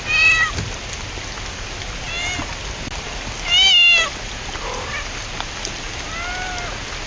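A frightened cat meowing four times, a few seconds apart, each call rising then falling in pitch; the second and fourth are faint and the one about three and a half seconds in is the loudest. The cat is scared, and its calls are taken as crying for help.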